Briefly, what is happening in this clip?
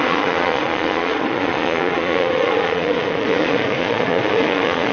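A pack of dirt-track modified race cars' V8 engines running together around the oval, a loud, steady drone of many engines.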